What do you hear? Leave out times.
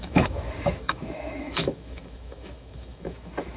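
Hand screwdriver tightening screws into a power drill's plastic housing, heard as small clicks and scrapes.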